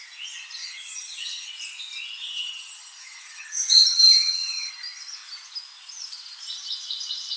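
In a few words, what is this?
bird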